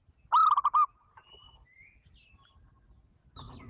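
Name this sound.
dove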